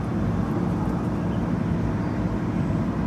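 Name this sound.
background noise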